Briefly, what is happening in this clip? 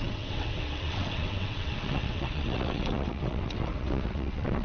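Wind rushing over the microphone of a camera mounted on a road bike ridden at speed: a steady low rumble with hiss.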